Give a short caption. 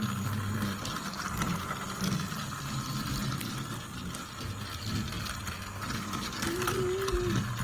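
A motorised toy train running along its track, its small motor and plastic gears whirring steadily.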